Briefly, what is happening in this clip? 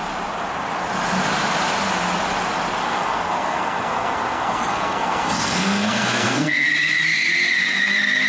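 Toyota Celica GT-S 2ZZ-GE four-cylinder engine running and revving in several rising sweeps as the car drives around a concrete parking garage.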